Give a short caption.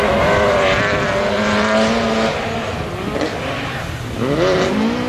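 Rally car engine revving hard, its pitch rising and falling through the gears.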